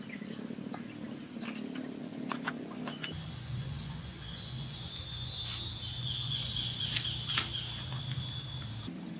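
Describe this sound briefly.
Outdoor ambience.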